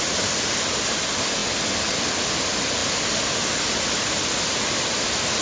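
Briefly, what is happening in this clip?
Rain-swollen mountain stream rushing over rock cascades and small waterfalls, a steady, powerful roar of water.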